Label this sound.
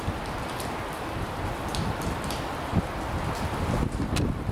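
train horn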